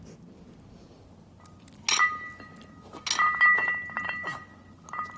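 Metal clinking: sharp strikes in three clusters, each leaving a ringing tone at the same pitches.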